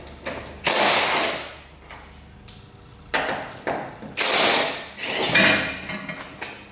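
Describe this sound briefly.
Cordless impact wrench hammering the rear trailing-arm bolts loose. It comes as several short bursts.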